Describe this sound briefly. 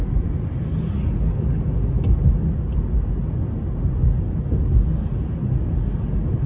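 Steady low road rumble inside a moving car's cabin: tyres and engine running at cruising speed.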